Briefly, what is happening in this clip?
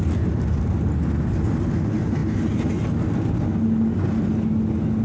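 Cabin rumble of a Boeing 737-800 rolling out on the runway just after touchdown, its CFM56 engines and wheels giving a loud, steady low roar.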